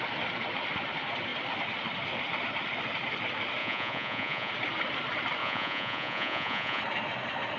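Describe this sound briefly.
Steady rushing of water flowing along a concrete irrigation channel fed by a tubewell.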